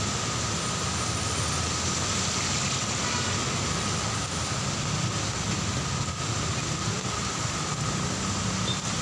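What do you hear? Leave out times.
Heavy rain falling on a wet city street, mixed with the steady noise of slow-moving traffic: car engines and tyres on wet tarmac.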